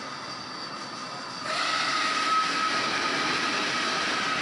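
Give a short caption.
Foam-cutting machine running.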